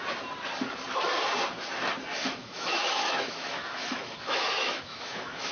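A man breathing out hard three times in short, noisy huffs, about a second and a half apart, as he dances.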